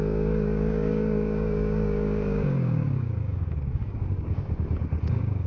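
Kawasaki Versys 650's parallel-twin engine running under way. Its pitch falls about two and a half seconds in as the revs drop, and it then runs lower and rougher.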